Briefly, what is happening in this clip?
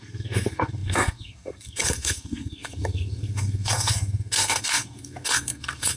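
Irregular clicks and light plastic clatter of hands handling an opened laptop chassis and its wiring, a dozen or so sharp clicks with a faint low hum beneath.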